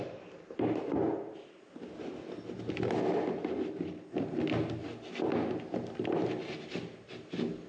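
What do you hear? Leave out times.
A clear plastic food container knocking and rubbing against a door and a cardboard box on a tiled floor: a series of separate thunks and scrapes.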